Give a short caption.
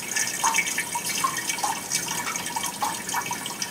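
A thin stream of water trickling and splashing into a shallow pool, with clear plinking drops.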